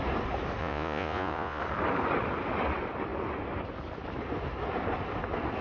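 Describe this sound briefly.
Wind rushing over the microphone and skis scraping across packed snow while skiing downhill: a steady, loud rush of noise.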